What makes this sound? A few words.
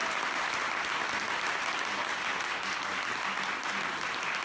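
applause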